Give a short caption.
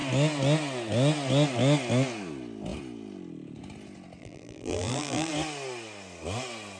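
Husqvarna 395 XP two-stroke chainsaw cutting into a trembesi trunk at full throttle, its note wavering under load.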